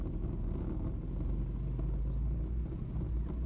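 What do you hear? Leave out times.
ATV engine running steadily at low speed as the quad crawls over a rocky trail, heard as a strong low rumble from the machine the camera rides on.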